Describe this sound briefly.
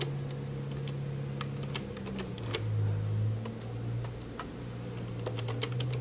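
Computer keyboard typing: runs of irregular key clicks as an email address and password are typed into a login form, over a low steady hum.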